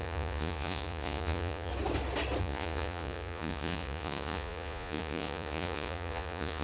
Al Bab Al Gadid WA Mansha, Qism Moharram Bek, Alexandria Governorate, Égypte - Départ intérieur train